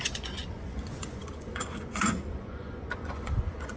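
A cassette being loaded into a Teac V-8030S cassette deck and its door shut: a few light plastic handling clicks, then one sharp click a little over two seconds in as the door latches, and a soft low thump near the end.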